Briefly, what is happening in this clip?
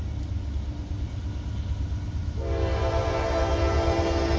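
Approaching diesel freight locomotive sounding its multi-chime air horn in four blasts, long, long, short, long, the standard signal for a grade crossing, over the steady rumble of the train.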